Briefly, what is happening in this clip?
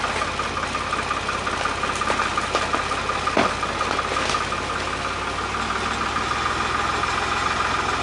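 Ford 3910 tractor's three-cylinder engine running steadily while its front loader pushes against a dead tree.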